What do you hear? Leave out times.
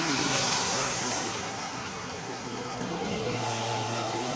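Road traffic going past close by.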